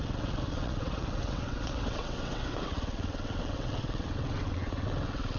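Kawasaki KLX230's single-cylinder four-stroke engine running steadily under way, a fast, even run of firing pulses.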